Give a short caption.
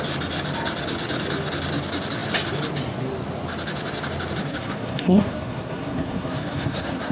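Red felt-tip marker scribbling rapidly back and forth on paper, shading in a large area.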